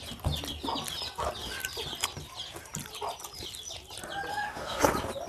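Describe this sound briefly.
Chickens clucking in the background.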